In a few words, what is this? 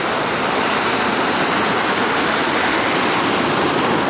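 ocean surf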